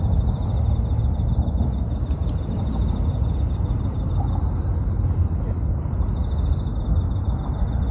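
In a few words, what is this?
insect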